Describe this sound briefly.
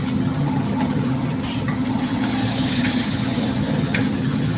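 Meat sizzling faintly on a flat street-food griddle over a steady low hum, with a few light taps of a metal spatula.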